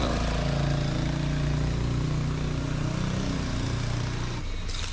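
Car engine running at low revs, a steady hum whose pitch wavers slightly; the hum drops away about four and a half seconds in.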